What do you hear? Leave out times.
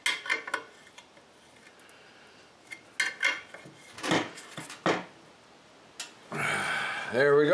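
Steel parts of a wrecker pulley head being handled and a nut on its pin turned with a combination wrench: irregular metal-on-metal clinks and clanks.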